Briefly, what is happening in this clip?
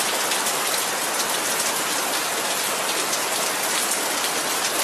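Steady rain falling, an even hiss dotted with many small drop impacts.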